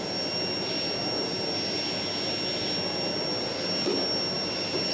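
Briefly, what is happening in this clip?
Canister vacuum cleaner running steadily with a high motor whine as its floor head is pushed back and forth over a rug. A few short knocks come through.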